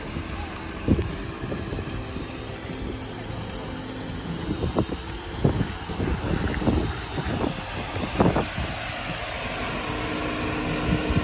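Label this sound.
car engine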